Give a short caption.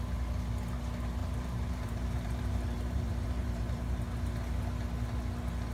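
Steady low mechanical hum of aquarium equipment running, with a couple of steady higher tones held over it.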